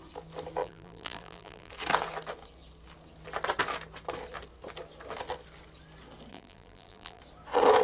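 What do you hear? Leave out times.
Metal tongs scraping and crunching against hardened aluminium and a charred paper cup-noodle cup as the solidified metal is worked loose, in a string of short sharp scrapes.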